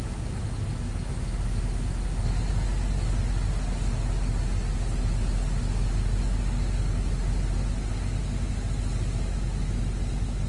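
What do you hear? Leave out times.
Heavy diesel engine running steadily with a deep low rumble, heard from inside the excavator's cab.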